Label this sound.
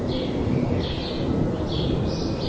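sparrow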